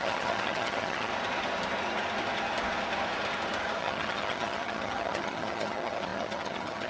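Long O-gauge model grain train of plastic two-bay hopper cars rolling past on the track: a steady rolling rumble with many small irregular clicks as the wheels cross the rail joints, fading slightly.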